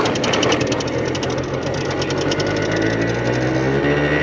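Small moped engine running at idle, a steady rapid pulsing hum.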